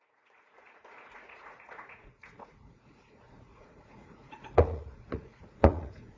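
A few loud, sharp thumps in the second half, the strongest about a second apart, ringing on in a large hall, over a faint murmur of voices.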